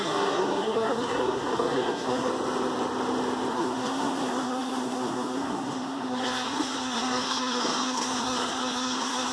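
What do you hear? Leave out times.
Ajax Fiori Argo 2000 self-loading concrete mixer's diesel engine running steadily at high revs while its hydraulic loader bucket scoops aggregate and lifts.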